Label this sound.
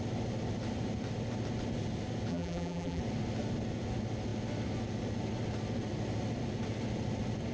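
airplane engine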